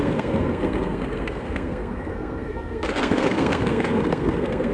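Fireworks going off continuously: a dense crackling rumble of many small bangs that swells again about three seconds in.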